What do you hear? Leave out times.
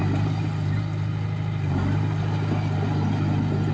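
Komatsu bulldozer's diesel engine running steadily under load.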